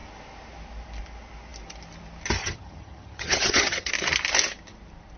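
Clear plastic bag crinkling as a hand grabs and squeezes it: a brief crinkle about halfway through, then about a second of louder crinkling.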